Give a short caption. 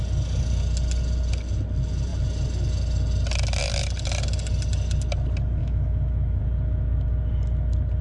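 Boat engine running at idle, a steady low rumble, with several short hissing bursts over it.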